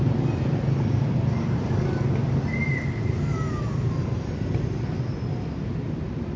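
Steady low outdoor rumble, with a couple of short high calls about two and a half to three and a half seconds in: a brief whistle, then a falling call.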